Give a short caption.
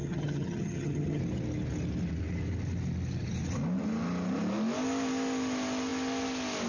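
Turbocharged Chevy LS V8 in a GMC Sonoma pickup doing a burnout, its rear tyres spinning and smoking.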